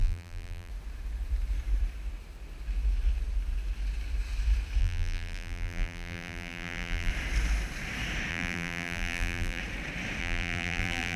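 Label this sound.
skis on snow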